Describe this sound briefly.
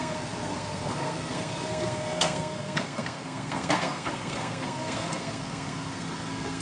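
Komatsu PC200LC hydraulic excavator running steadily as it works rubble, with a few sharp clanks as the bucket and boom move through broken bricks.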